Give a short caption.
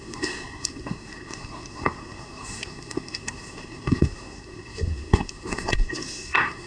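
Close-up eating sounds from a person chewing and biting into chocolate cake, with scattered sharp clicks and knocks.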